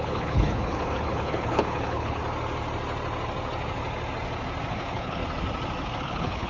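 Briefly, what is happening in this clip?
Heavy diesel engine of a 2000 International 9200i dump truck idling steadily.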